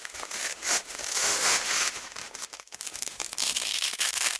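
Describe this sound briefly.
Hook-and-loop (Velcro) fastener being pulled apart by hand again and again.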